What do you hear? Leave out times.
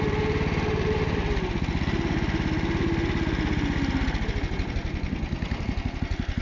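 The 20-horsepower engine of an IKUDZO motorized snow towing machine (motor-dog) running under way while it tracks across snow pulling a sled.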